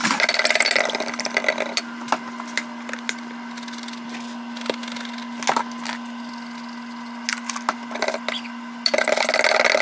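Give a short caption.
Seasoning jars handled and shaken over a bowl.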